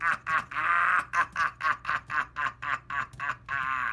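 A man's long, loud laugh: a rapid run of 'ha' pulses, about four or five a second, with one longer held note about a second in.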